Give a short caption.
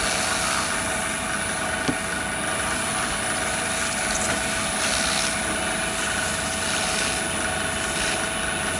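Wood lathe running at a steady speed, a constant motor hum and whine with several steady tones.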